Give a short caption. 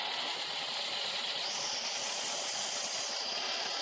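Delta belt and disc sander running steadily, its abrasive belt grinding small wooden game pieces pressed against it now and then.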